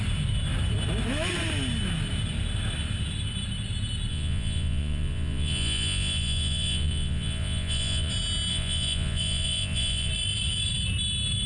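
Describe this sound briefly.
A group of sport motorcycles running in traffic, heard from a camera on one of the bikes, with a steady low rumble.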